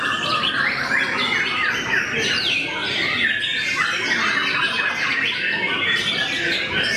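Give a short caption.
Several caged white-rumped shamas singing at once: a dense, unbroken stream of varied whistles and chirps, full of mimicked phrases.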